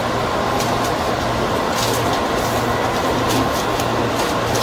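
JR 205 series electric commuter train running, heard from its leading car: a steady rumble of wheels on rail with a few light, irregular ticks.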